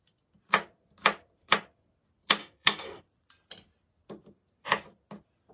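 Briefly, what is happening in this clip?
Chef's knife chopping okra into small rounds on a bamboo cutting board.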